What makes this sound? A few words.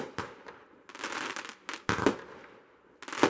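siren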